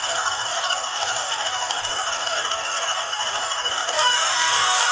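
MRC DCC sound decoder in an HO-scale Athearn rotary snow plow, playing through its small speaker: a steady hiss-like running sound, then about four seconds in a horn blast of several notes at once, lasting about a second.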